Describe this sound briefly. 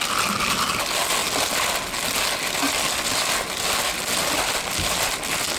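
Kitchen work.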